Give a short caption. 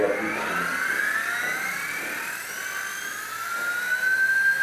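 Micro RC helicopter (V922) spooling up on a tabletop.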